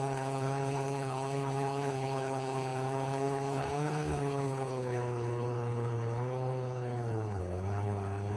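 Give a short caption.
Powerful two-stroke chainsaw with an extra-long bar ripping lengthwise through a hardwood log along a guide rail, running steadily under full load on a worn chain whose teeth are filed down to their minimum.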